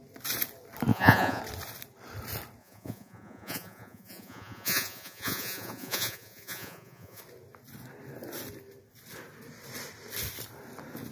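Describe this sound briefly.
Footsteps crunching and rustling through dry fallen bamboo leaves on a path, at an uneven walking pace.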